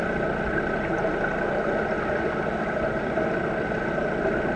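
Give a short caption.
Underwater pool sound picked up by a submerged camera: a steady mechanical hum with a couple of faint high tones, and a few short low thumps.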